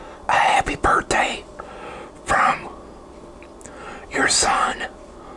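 A man whispering close to the microphone in a few short phrases with pauses between them.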